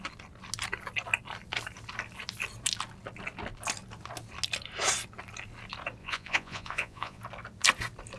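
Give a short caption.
Close-miked eating sounds from spicy braised octopus, chicken and crisp whole-leaf kimchi.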